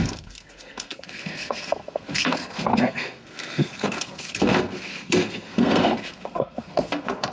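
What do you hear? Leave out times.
Hands scraping, rustling and knocking against a chest deep freezer's cabinet while its taped-up power cord is freed. The noises are irregular.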